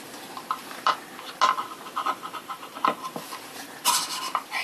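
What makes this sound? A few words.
wooden box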